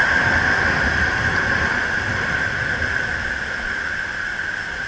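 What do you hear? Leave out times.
B Smart electric bicycle riding uphill.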